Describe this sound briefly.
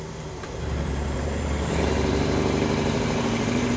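Peterbilt 359's diesel engine accelerating through several gears: the engine note climbs, drops back briefly at each shift and climbs again. A high whistle rises and falls along with it.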